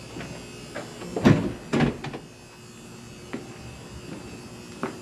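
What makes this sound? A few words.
door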